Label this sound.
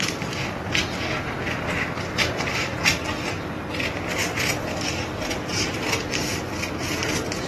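scissors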